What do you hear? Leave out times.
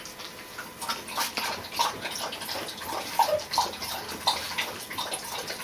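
Three-week-old Border Collie puppy lapping from a stainless steel bowl: faint, irregular wet clicks and drips.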